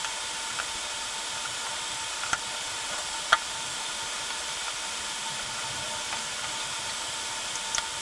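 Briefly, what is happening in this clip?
Steady hiss of background recording noise with a faint constant hum-like tone, broken by a few faint sharp clicks.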